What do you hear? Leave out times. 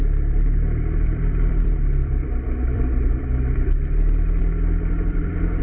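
Honda PCX 125 scooter's single-cylinder four-stroke engine running under way, its pitch falling and rising several times as the throttle is eased and opened through the bends. Heavy low wind rumble on the microphone runs under it.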